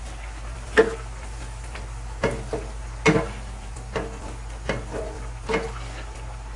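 Wooden spatula stirring vegetable soup in a wok, knocking against the pan about once a second, over a low steady hum.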